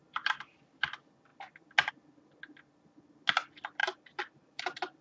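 Typing on a computer keyboard: irregular keystrokes, sometimes two or three close together, with short pauses between them.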